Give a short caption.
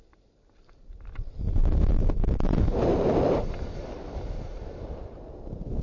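Wind rushing over a helmet-mounted camera's microphone during a rope jump's fall and swings.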